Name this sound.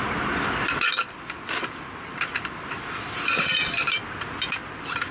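tent pole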